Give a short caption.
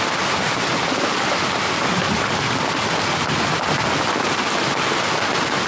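Steady rain falling on a hard surface, a continuous hiss dotted with many small drop taps.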